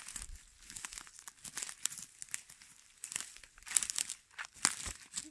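Dry pine needles and twigs on the forest floor crackling and rustling underfoot in irregular, rapid crackles, with a couple of low thumps of footfalls.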